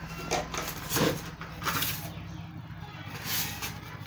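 Small knife cutting through a sheet of thermocol (polystyrene foam) in a few short, separate scraping strokes, over a steady low hum.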